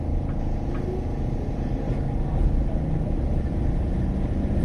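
Steady low hum of an electric train's equipment heard from inside the driver's cab, with a few faint clicks.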